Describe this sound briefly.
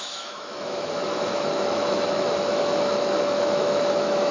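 Makita cordless track saw running and cutting along the bottom edge of a wooden door on its guide rail, a steady whine over the hiss of a dust extractor drawing through the hose.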